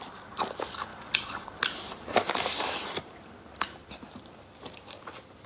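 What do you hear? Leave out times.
Close-miked eating sounds: scattered wet clicks and smacks of biting and chewing an Italian beef sandwich dipped in cheese sauce.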